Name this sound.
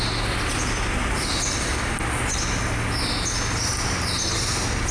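bird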